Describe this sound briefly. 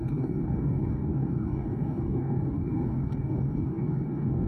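Steady cabin noise inside a jet airliner in flight: a loud, even rumble of the engines and the airflow over the fuselage, with a faint steady whine above it.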